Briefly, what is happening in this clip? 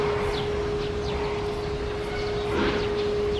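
A steady hum on one held tone, over outdoor background noise with a few faint short clicks or chirps.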